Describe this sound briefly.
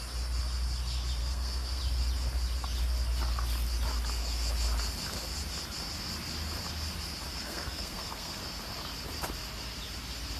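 Steady high-pitched insect chorus.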